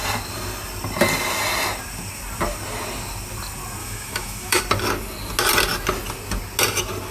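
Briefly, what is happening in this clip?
A metal spoon scraping and knocking against a stainless steel idli stand as steamed idlis are prised loose from their moulds, in irregular clinks with a few longer scrapes.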